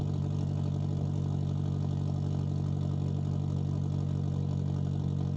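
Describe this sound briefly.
Nissan 240SX's SR20 inline-four idling through a straight-piped exhaust, warming up after a cold start. The idle holds steady.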